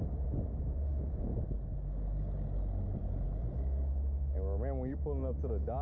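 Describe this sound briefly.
Pontoon boat's outboard motor running steadily underway, a constant low rumble heard alongside wind on the microphone.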